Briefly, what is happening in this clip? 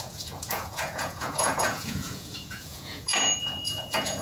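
Small metal clicks and taps as three small bolts are fitted and turned to fix a toothed dividing gear onto the lathe spindle hub.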